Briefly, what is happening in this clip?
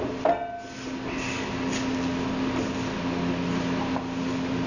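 Wooden ramp boards being set down and handled: a series of knocks and clunks of wood.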